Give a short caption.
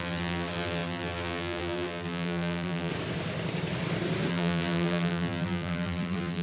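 Off-road side-by-side's engine running under changing throttle while driving over rough terrain, its pitch rising and falling several times.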